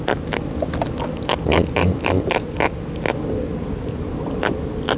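A series of sharp, irregular clicks and knocks, densest in the first half, with two more near the end.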